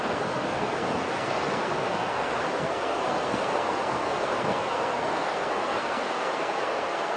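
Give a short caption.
Heavy surf: rough sea waves breaking in rows and washing up a beach as a continuous rushing noise.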